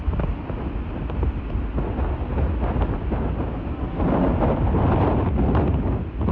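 Hurricane wind buffeting the microphone in a heavy rumble, with floodwater rushing across pavement. It grows louder about four seconds in.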